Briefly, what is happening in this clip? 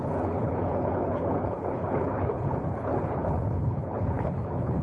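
Fire engine pumper running steadily on scene, a continuous engine and pump rumble with no pauses.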